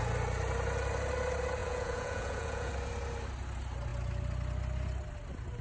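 Diesel engine of an abra, a wooden water-taxi boat, running loud and steady, then easing off about four and a half seconds in as the boat throttles back.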